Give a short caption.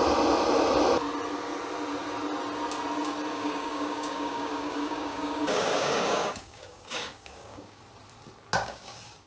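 Scattered knocks and clicks.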